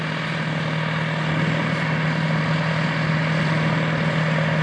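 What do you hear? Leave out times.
A tractor's diesel engine working a disc harrow.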